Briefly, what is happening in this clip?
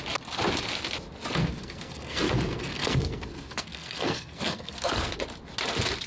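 Cases of canned drinks and bottled soda being set down and shoved into a van's cargo area.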